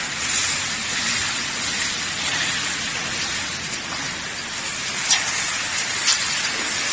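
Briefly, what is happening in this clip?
Tunnel automatic car wash running: a steady hiss of water spraying, broken by a few short knocks.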